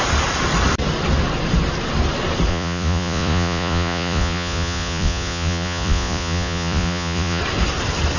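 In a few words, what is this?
rain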